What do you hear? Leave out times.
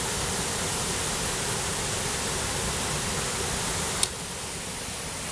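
Steady rush of a river waterfall and its rapids pouring over rock.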